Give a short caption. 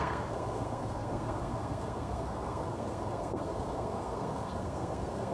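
A motor vehicle's engine running steadily, growing louder.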